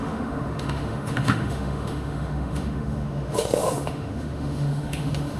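Eating sounds from cup noodles: soft chewing and small clicks of a spoon in the noodle cup, with a louder slurp from the cup's rim about three and a half seconds in.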